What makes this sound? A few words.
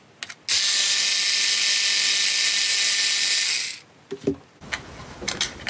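electric screwdriver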